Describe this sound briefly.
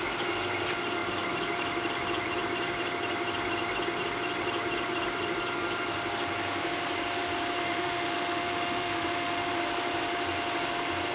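1978 Kellenberger UR175-1000 universal cylindrical grinder running under power, a steady machine hum with a constant whine.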